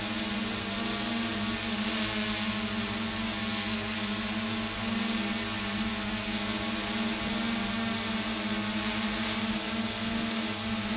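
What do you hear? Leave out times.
Multirotor camera drone's electric motors and propellers humming steadily while hovering, their pitch wavering slightly as the motors adjust.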